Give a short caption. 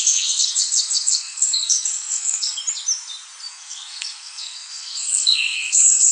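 Songbird singing.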